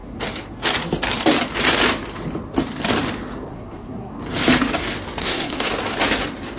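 Tissue paper crinkling and rustling in several irregular bursts as it is lifted out of a shoebox and the sneaker inside is unwrapped.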